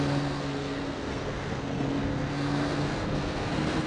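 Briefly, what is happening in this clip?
RC model airplane's motor and propeller heard from a camera mounted on the plane, a rough rumbling noise with a hum that steps up and down in pitch as the throttle changes.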